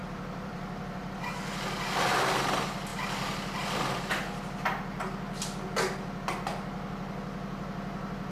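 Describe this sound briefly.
Electric-motor sewing machines running with a steady machine hum, with several louder bursts of stitching noise.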